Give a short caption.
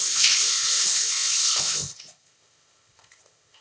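Tap water running into a sink while a skin mask is rinsed off by hand.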